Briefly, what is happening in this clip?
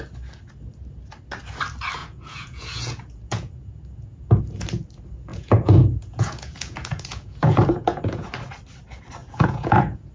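Plastic packaging crinkling and rustling as merchandise is unwrapped and handled, with irregular knocks of cardboard boxes and items on a tabletop.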